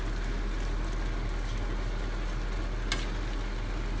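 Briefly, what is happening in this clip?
Rice simmering in boiling mung-bean broth in a pot: a steady bubbling hiss, with a few light clicks of a utensil against the pot.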